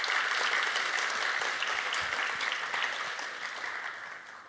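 Audience applauding, many hands clapping together, then dying away near the end.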